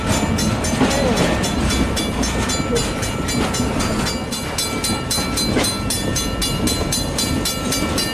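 Norfolk Southern RoadRailer train, Triple Crown truck trailers riding on rail bogies, rolling past at speed: a steady rumble of wheels on rail with rapid, even clickety-clack over the rail joints.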